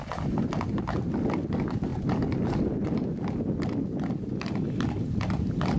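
Hooves of a pair of carriage horses clip-clopping on a paved road as a horse-drawn carriage passes, over a steady low rumble of its wheels rolling. The sound cuts off suddenly near the end.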